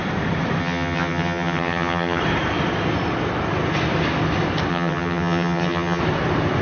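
Alsthom diesel-electric locomotive approaching slowly at the head of a passenger train, its engine a steady low drone growing gradually louder.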